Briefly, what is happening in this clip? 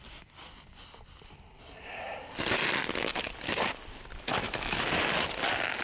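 Snow crunching and winter clothing rustling as a person shifts from sitting down onto one knee on packed snow.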